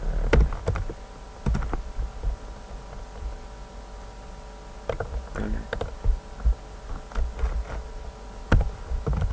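Computer keyboard keys tapped in scattered, irregular clicks with short pauses between, over a steady electrical hum.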